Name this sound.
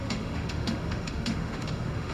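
engine hoist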